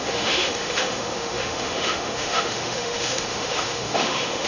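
Ramen noodles sizzling as they fry in a skillet, stirred with a utensil that scrapes and taps against the pan now and then.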